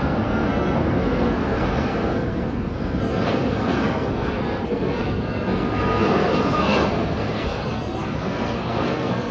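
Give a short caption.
Twin-engine FedEx cargo jet passing low overhead on approach to land, landing gear down.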